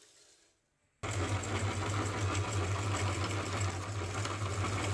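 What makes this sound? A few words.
meat grinder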